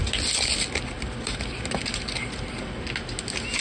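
Foil trading-card booster pack being handled, giving a few scattered crinkles and crackles.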